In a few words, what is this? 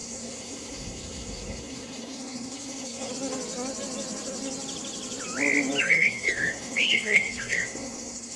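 bee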